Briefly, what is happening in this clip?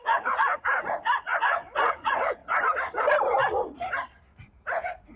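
A pack of dogs barking together.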